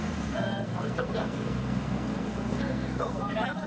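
Ford Focus RS WRC rally car's turbocharged four-cylinder engine idling with a steady low hum, with people talking around it.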